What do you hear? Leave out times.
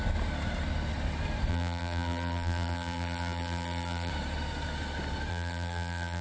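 Honda Gold Wing's flat-six engine idling and pulling at walking pace, a steady low hum, as the motorcycle is steered slowly on its lowered landing-gear wheels.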